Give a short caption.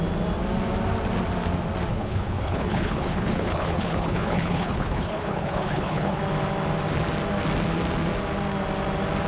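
Multirotor drone's motors and propellers humming steadily, the pitch drifting up and down as the motors change speed.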